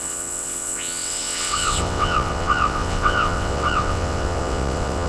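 Night ambience with a steady high insect trill, which cuts off about one and a half seconds in. An open outdoor ambience follows: a steady wind-like rush and a bird giving a quick run of about six short calls.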